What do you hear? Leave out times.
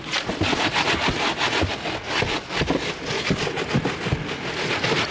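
Steam cleaner wand hissing and scrubbing over car floor carpet, with scattered knocks and clicks of the wand.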